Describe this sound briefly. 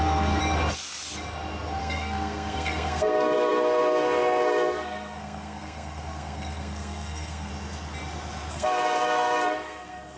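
Norfolk Southern freight train passing close by.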